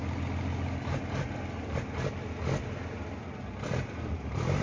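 Caterpillar 3306 DI inline-six diesel engine running on a stand, its first run after sitting for 15 years, with the valve cover off. It runs steadily at first; from about a second in it turns uneven, broken by a series of sharp, loud bursts.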